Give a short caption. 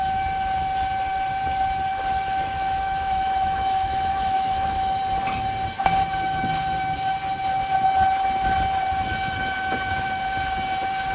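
Metal lathe running with a stack of steel gear blanks in the chuck: a steady high-pitched whine with overtones over a low machine rumble.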